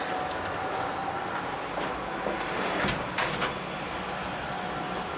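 Handling noise from a hand-held camera being carried and moved about: a steady rumble with scattered small knocks and one sharp click a little past halfway.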